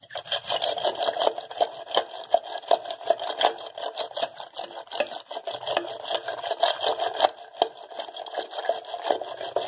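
A wooden spatula is stirring curd briskly in a steel bowl, making a fast, continuous run of scrapes and knocks of wood against the metal.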